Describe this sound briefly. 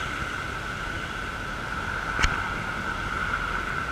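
Seafront street ambience of passing traffic.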